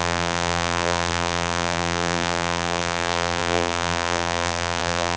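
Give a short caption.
Steady rush of a flowing stream.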